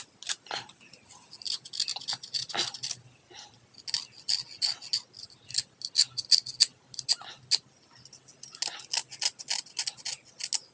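Box-cutter blade scraping a crusted lead-acid battery plate: many quick scratchy strokes in runs, with brief pauses about three and eight seconds in.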